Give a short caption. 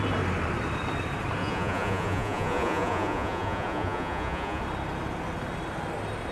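Busy road traffic: vehicle engines running and cars passing in a steady din.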